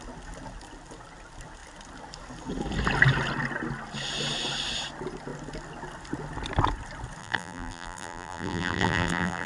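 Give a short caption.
Scuba regulator breathing heard underwater.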